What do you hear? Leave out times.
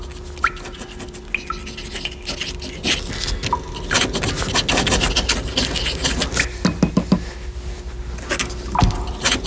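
Repeated scraping and rasping strokes with scattered sharp clicks, some strokes louder than others.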